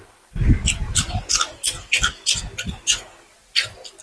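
Close-up eating sounds of spicy noodle soup: sipping broth from a spoon and chewing, heard as a quick series of wet mouth clicks and smacks.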